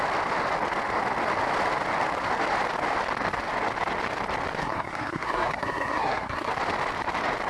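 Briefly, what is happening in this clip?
Steady, loud rolling rush of road-bike tyres on a gravel dirt road, mixed with wind rushing past the moving bike.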